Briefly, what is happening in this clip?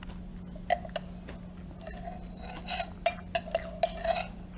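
Metal spoon clinking and scraping against the inside of a glass cup while scooping thick smoothie with granola: about ten sharp clinks.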